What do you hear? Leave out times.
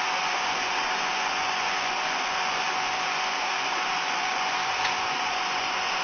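Steady hiss of machinery running, even in level, with a few faint constant high tones over it.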